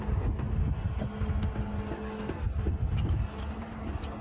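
Low rumble of a motor running, most likely a fishing boat's engine, with a steady hum that fades out about two and a half seconds in; small scattered clicks of food being handled and eaten.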